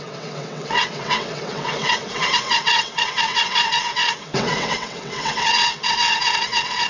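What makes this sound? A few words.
power tool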